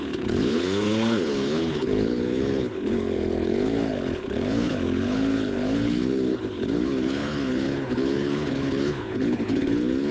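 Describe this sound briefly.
2019 KTM 300 XC single-cylinder two-stroke dirt bike engine under constant throttle work at low speed, revving up and falling back over and over.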